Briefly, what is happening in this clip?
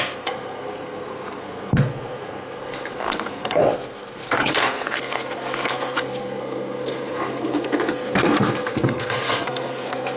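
Handling noise: scattered knocks, clicks and rustles as a hand moves over a subwoofer cabinet.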